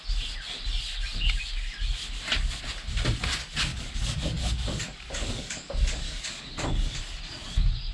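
Irregular knocking, low thumps and scraping from hand work on the van's interior wall panels.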